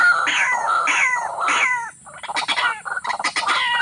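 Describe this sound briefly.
Harsh, rapidly repeated clucking calls of a waterhen, running on almost without pause.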